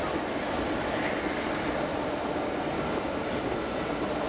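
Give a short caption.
Empty iron-ore freight cars rolling past at steady speed: a continuous loud rumble of steel wheels on rail.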